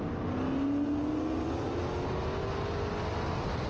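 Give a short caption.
A modified supercharged Dodge Challenger Hellcat and a McLaren 720S racing flat out from a roll.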